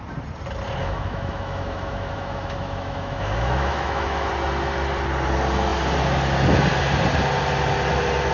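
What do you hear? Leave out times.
Bobcat S220 skid-steer loader's diesel engine running as the machine drives and maneuvers.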